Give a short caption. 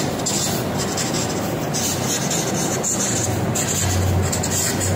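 Marker pen writing on a stack of paper: faint, scratchy strokes in short, irregular runs.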